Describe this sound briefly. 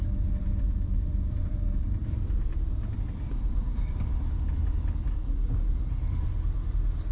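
Chevrolet rollback tow truck driving slowly, heard from inside the cab: a steady, low engine sound with no marked revving.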